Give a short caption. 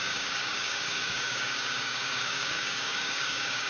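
DeWalt DWE7470 table saw motor switched on and running free, with no blade on the arbor.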